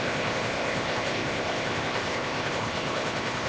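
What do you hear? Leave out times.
Band sawmill running steadily while its blade saws lengthwise through a teak log.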